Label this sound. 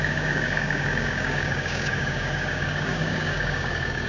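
vehicle engine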